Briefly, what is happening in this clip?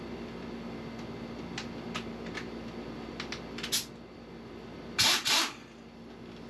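Metal clinks and knocks of hand tools and parts while a stump grinder is bolted together.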